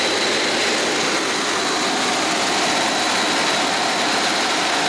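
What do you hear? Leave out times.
Helicopter in flight heard from inside the cabin: a steady engine and rotor drone with a constant high whine.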